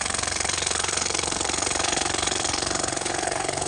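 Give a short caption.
Powered percussive tool hammering rapidly and steadily on a water-line dig.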